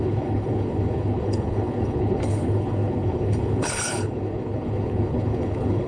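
Opened hard disk drive running with its platter and head arm exposed: a steady motor hum with a few faint ticks, and a brief, louder metallic clink about three and a half seconds in.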